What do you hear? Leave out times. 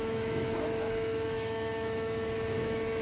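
Hydraulic baler's electric motor and hydraulic pump running, a steady loud hum with a whine above it that wavers slightly.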